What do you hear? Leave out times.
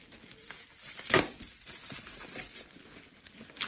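Bubble wrap and plastic packing tape being peeled and torn off a parcel by hand.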